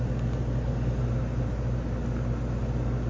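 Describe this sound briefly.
Steady rushing noise of a strong wind storm with rain, over a constant low hum.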